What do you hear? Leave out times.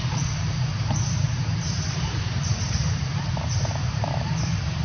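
Outdoor forest ambience.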